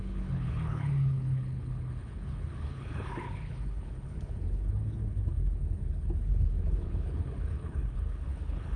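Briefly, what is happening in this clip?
Low, steady rumble of a car's engine and road noise heard inside the cabin while the car creeps along in traffic.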